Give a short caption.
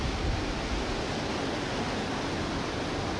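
Waterfall about 55 metres high in strong flow, plunging water making a steady, even rushing noise.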